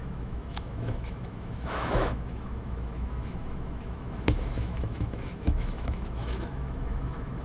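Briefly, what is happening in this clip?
Hands peeling paper flower stickers off a sticker roll and pressing them onto a sketchbook page: scattered small clicks and crinkles.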